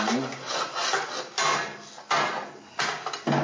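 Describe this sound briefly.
A metal hook scraping soot out of the channel beneath the oven of an Ecofogão wood-burning stove, in irregular rasping strokes with a few sharp knocks.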